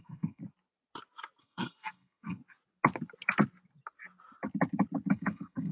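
Computer keyboard keystrokes: a quick run of taps at the start, scattered single keys, then a fast burst of typing about two-thirds of the way in.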